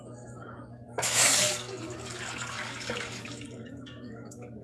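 Coconut milk poured from a ceramic bowl into a metal pot. It starts suddenly about a second in as a loud splashing pour, then trails off over the next two seconds into a fainter trickle.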